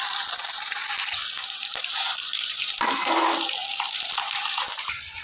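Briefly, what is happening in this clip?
Shami kababs frying on a tawa griddle: a steady sizzle as they turn golden.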